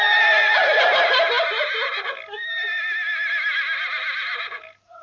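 A horse whinnying twice in long calls with a quavering pitch; the calls stop about four and a half seconds in.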